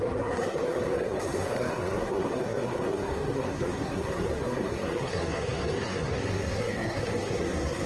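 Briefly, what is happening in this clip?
A TGV high-speed train rolling past.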